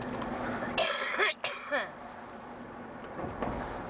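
A person coughs twice in quick succession, about a second in, over the steady road rumble inside a moving car's cabin.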